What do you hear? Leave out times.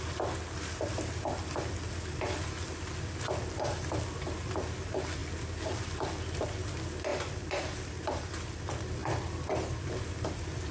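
Shrimp and vegetables frying in a sauce in a nonstick wok.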